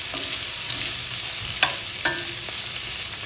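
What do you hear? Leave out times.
Sliced onions frying in olive oil in an enamelled pan: a steady soft sizzle.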